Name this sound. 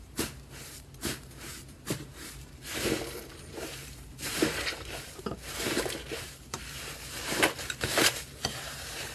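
slime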